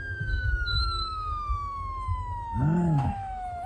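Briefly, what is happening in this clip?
Emergency vehicle siren wailing slowly.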